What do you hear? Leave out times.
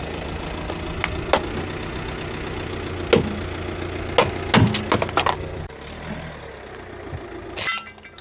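Car idling with a steady low engine hum while its tire rolls over a series of objects on asphalt, among them a pair of plastic sunglasses; sharp cracks and snaps come in short clusters at several points as brittle items break under the tire.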